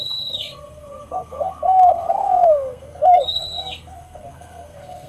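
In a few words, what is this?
dove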